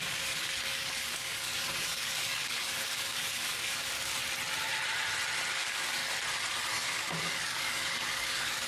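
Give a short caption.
Bacon sizzling on a hot griddle, a steady frying hiss with a few light knocks of metal tongs.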